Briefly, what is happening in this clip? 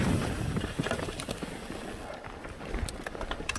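Mountain bike descending a dry dirt trail: tyres rolling and crunching over loose ground and rocks, with knocks and rattles from the bike over bumps.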